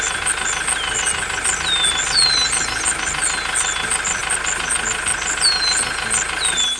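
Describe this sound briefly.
A small engine running steadily at an even idle-like pace.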